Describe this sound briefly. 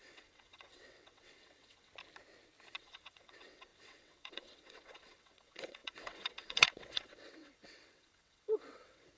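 Mountain bike rolling down a dirt trail: the tyres crackle over dry leaves and grit, with a steady run of small clicks and rattles from the bike.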